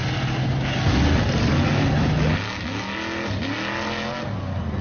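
Big diesel truck engine running hard and steady, then revving up and down in several rises and falls from about two and a half seconds in. The sound changes abruptly near the end.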